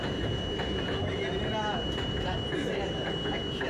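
R42 subway train running on elevated track: a steady loud rumble of wheels and running gear, with scattered short clicks over the rail joints.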